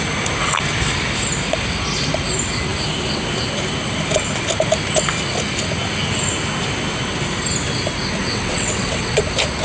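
Insects chirping steadily in the background, with faint scattered scratches and clicks as the point of a pair of scissors is dug into the base of a moulded white pot to bore a hole.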